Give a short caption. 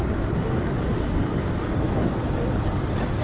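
Steady low rumble of a motorcycle on the move, its engine and the rush of wind heard from the bike itself.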